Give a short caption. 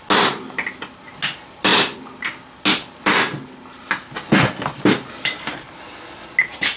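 Small hand hammer striking a steel chisel held against a Datsun truck steering knuckle, metal on metal, to split the part free around the kingpin head.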